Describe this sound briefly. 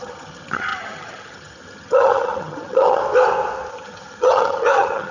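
A dog barking over and over, in quick runs of two or three barks with short gaps between the runs.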